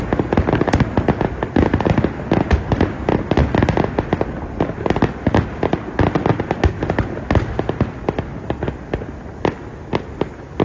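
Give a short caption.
Aerial fireworks display.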